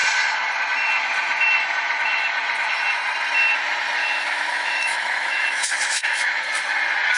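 Tamiya Scania radio-controlled truck's sound unit playing a reversing beeper: a short high beep repeating about every two-thirds of a second over a steady noise. There are a few sharp clicks about six seconds in.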